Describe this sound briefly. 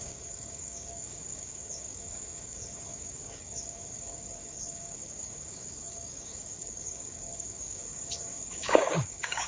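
A steady, high-pitched chorus of forest insects (crickets or cicadas) droning without a break.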